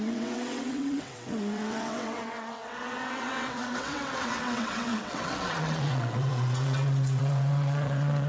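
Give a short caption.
Rally car engines at full throttle, revving up and dropping through gear changes, with tyre squeal. Several separate passes follow one another.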